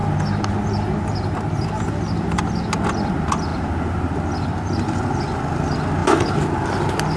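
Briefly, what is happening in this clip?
A motorcycle engine idling steadily.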